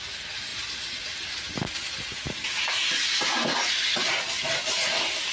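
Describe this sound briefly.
Chicken curry with potatoes sizzling in a kadai over a wood fire, a steady frying hiss. A metal spatula scrapes and knocks against the pan as it is stirred.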